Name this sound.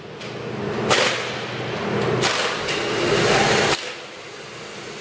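cracks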